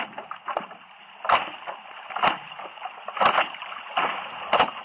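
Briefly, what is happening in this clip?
River water slapping and splashing against a stand-up paddleboard as it glides along.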